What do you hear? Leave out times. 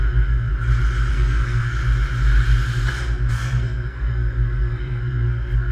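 A train standing at a station platform.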